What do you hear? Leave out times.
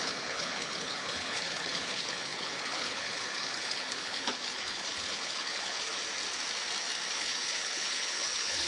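Graham Farish N gauge Class 20 model locomotive running on track with a rake of tank wagons: a steady rattle of wheels over the rails with a thin, steady high motor whine. No sound decoder is fitted, so this is the model's bare mechanism, not simulated diesel sound.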